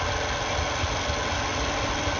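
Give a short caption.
Electric food processor running at full speed with a steady motor whine, its blade grinding dry-toasted rice noodles into a coarse powder.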